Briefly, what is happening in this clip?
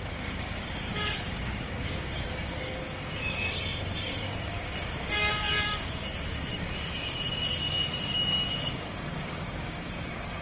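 Water gushing steadily from a burst underground pipe beside the road, mixed with passing traffic.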